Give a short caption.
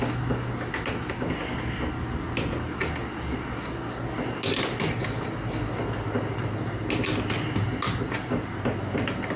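Scattered light metallic clicks and knocks as a chuck key is worked in a three-jaw chuck, clamping a steel cartridge case.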